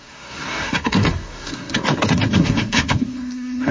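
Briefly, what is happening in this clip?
Clicks and knocks of handling inside a car, with a low steady hum.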